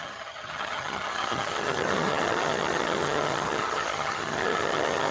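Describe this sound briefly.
Corded electric drill boring into a thick wooden plank.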